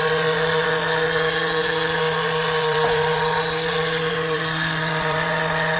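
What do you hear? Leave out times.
Handheld electric sander running steadily, a constant motor hum with a rasp as its pad rubs along the edges of a pine block, knocking off sharp edges, burrs and splinters.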